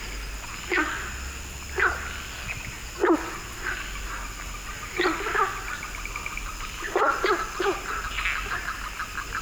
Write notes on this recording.
Frogs chirping, Ecological pool, Firefly habitat